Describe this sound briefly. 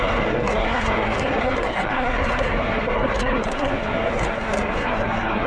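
CH-47JA Chinook tandem-rotor helicopters flying off, their steady rotor and engine noise slowly fading.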